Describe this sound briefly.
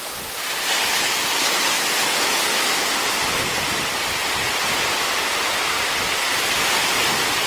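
Small ocean waves breaking and washing up the shore in a steady rush, with wind buffeting the microphone.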